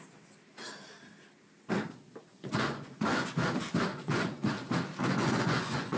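Footsteps of actors running and stomping across a stage floor: a quick, uneven run of heavy thuds, about three or four a second, starting about two seconds in.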